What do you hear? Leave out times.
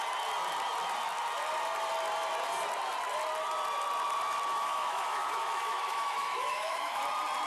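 Theatre audience cheering, whooping and shouting together, a steady loud roar of many voices with high whoops rising and falling through it.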